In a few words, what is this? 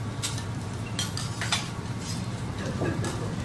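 griddle utensils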